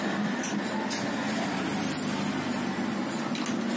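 A steady mechanical hum, with a few light clicks and taps during hand soldering on a circuit board.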